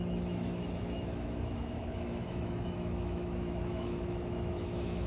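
Taipei Metro 321-type electric train rolling slowly into the platform and braking to a stop, a steady running hum with several held tones under it. A short hiss comes near the end as the train stops.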